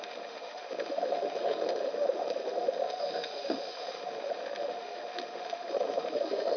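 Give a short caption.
Underwater scuba sound: a diver's regulator breathing.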